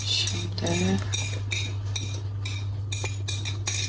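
Knife blade scraping and tapping chopped parsley off a ceramic plate into a pan: a run of quick, sharp clinks, a few a second, over a steady low hum.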